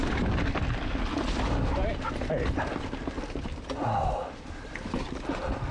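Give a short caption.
Chromag Rootdown hardtail mountain bike rolling down a rocky dirt trail.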